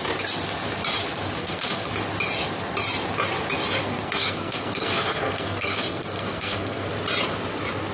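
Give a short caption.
Chopped onion and green chilli sizzling in hot oil in a non-stick pan while a spatula stirs and scrapes.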